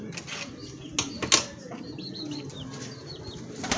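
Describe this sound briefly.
Pigeons' wings flapping in a wire-mesh coop as its door is opened. A few sharp knocks of the wooden door come first.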